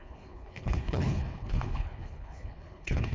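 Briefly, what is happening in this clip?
Aerial fireworks bursting.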